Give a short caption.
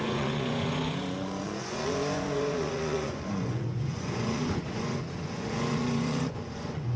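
Demolition derby car engines.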